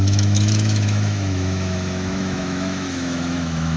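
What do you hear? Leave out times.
VAZ 2101 Zhiguli with a swapped-in 1.7-litre Niva four-cylinder engine, revved hard while the car drifts on grass. The engine note drops and climbs again and again.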